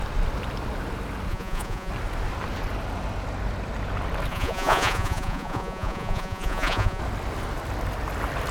左岸八里碼頭, New Taipei City - Standing on the wave
Bali District, 左岸八里碼頭, 1 July